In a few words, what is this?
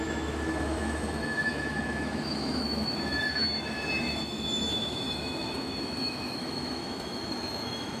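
passing train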